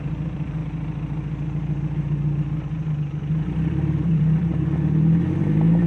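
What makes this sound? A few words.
engine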